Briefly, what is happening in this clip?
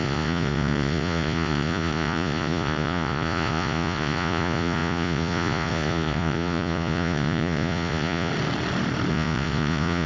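Aircraft radial engine idling on the ground just after start-up, a steady loud propeller-driven engine note that holds even throughout.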